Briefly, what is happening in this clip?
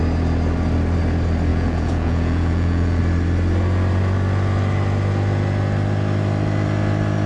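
Yamaha Grizzly ATV engine running hard at a steady pitch, heard from on board at trail speed.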